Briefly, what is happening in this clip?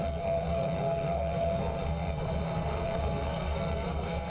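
Tyres and brakes on a fast descent down a paved mountain road: a steady whine that drifts slightly in pitch, over a continuous low rumble.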